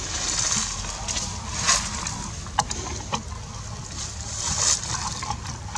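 Outdoor ambience: a steady low rumble under a high hiss that swells and fades a few times, with a couple of sharp clicks near the middle.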